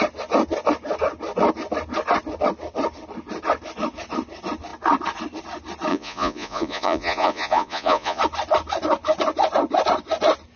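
A hand file rasping back and forth across the edge of a wooden Strat-copy guitar body, rounding over a squared corner: quick, even strokes, several a second. The strokes stop about ten and a half seconds in, with one last stroke just after.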